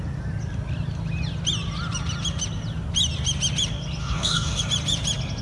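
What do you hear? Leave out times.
Early-morning birds calling and chirping.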